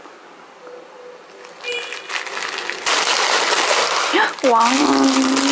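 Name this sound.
paper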